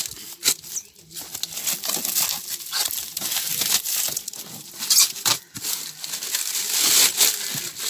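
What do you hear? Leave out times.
Clear plastic wrap crinkling and rustling in irregular handfuls as it is pulled off a cardboard box.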